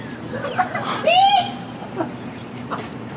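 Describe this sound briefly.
Children's distant shouts.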